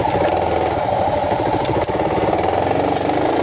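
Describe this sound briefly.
Kawasaki KLR650 single-cylinder four-stroke engine running, heard from on board while riding off-road, its revs rising and falling over and over with the throttle.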